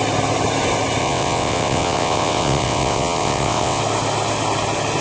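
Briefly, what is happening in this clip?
Gleaner combine running steadily while unloading through its auger, a low even engine hum.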